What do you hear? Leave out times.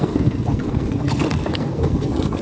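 Wind buffeting the microphone on a small fishing boat at sea.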